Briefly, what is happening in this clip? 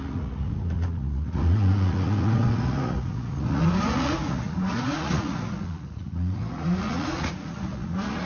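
BMW E36 drift car's engine heard from inside the stripped cabin while driving.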